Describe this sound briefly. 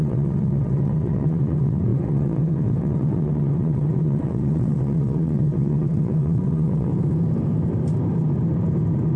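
Steady, loud low rumble and rush of a jet airliner's cabin in cruise flight, from the engines and air flowing past the fuselage.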